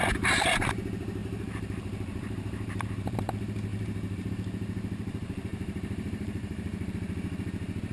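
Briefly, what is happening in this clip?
Yamaha Grizzly 700 ATV's single-cylinder engine with an HMF exhaust running at a steady idle.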